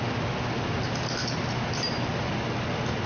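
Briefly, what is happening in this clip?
Small metal parts of a Zenoah G270 engine clicking and clinking now and then as they are handled and fitted by hand, over a steady background hum.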